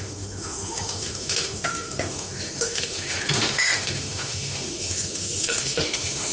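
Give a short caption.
Small shallots and curry leaves sizzling in hot oil in a clay pot, with sharp clinks and scrapes from the steel plate they are pushed off.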